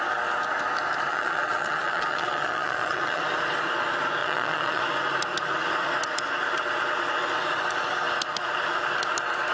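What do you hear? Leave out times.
G-scale model train running along garden railroad track, heard from a camera riding on it: a steady whine of the locomotive's electric motor and gears with wheel noise on the rails, and scattered sharp clicks.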